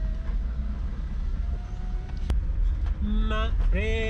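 Four-wheel-drive vehicle's engine and tyres giving a steady low rumble, with a sharp click about halfway through. A voice comes in over it near the end with long held notes, like singing.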